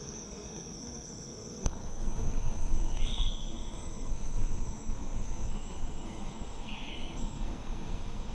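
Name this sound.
insects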